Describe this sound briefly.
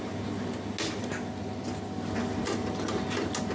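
Side cutters snipping through a desktop power supply's wire bundle.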